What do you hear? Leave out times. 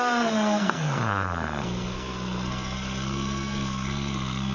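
Sporting trials car engine revving hard as the car struggles for grip on a steep hill. A high rev falls away and holds steady.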